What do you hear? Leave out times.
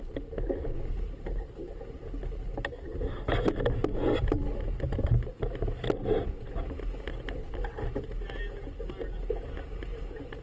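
Choppy harbour water slapping against the hull of an anchored motorboat, over a steady low wind rumble on the camera microphone.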